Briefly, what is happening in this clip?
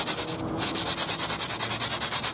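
Abrasive sanding sponge rubbed rapidly back and forth along a folding knife's grooved handle scale, rounding off its sharp milled edges.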